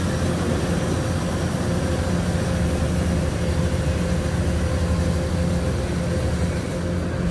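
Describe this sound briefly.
Kubota DC-105X combine harvester's diesel engine running steadily while it cuts ripe rice, a constant hum.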